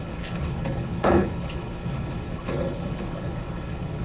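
Water dripping off cooked penne in a ceramic bowl into a steel pot, with one sharp clink a little over a second in and a softer knock near three seconds as the bowl meets the pot.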